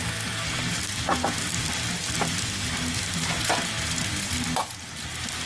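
Sliced onions sizzling in a cast-iron skillet, a steady crackling hiss with a few sharp pops, the loudest near the end.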